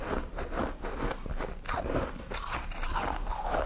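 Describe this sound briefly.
Close-miked biting and chewing of a crystal-crusted pink and purple layered sponge cake, a dense run of crisp crunches and crackles.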